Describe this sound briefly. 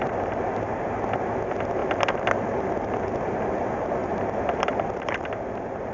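Steady engine and road noise inside the cab of a 1987 Ford Ranger pickup with the 2.9L Cologne V6, driving at highway speed, with a few sharp clicks and rattles.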